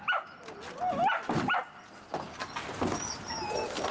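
Dutch Shepherd puppies yipping in short, high-pitched yelps, several in quick succession in the first two seconds, then fainter yips and whines.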